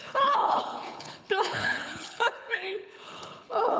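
A person gasping and yelping on getting into a shallow water bath, with three high, wavering cries mixed with laughter.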